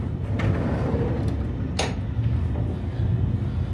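Steady low rumble inside the carriage of a Deutsche Bahn ICE high-speed train, with a single sharp click about halfway through.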